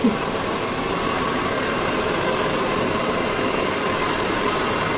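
Handheld hair dryer running steadily, blowing air onto wet, freshly shampooed hair: an even, unbroken rush of air.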